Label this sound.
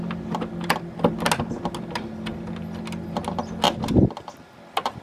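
bracket and bolt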